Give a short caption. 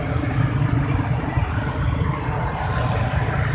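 Motor vehicle engines running on the road beside the bridge: a steady low hum.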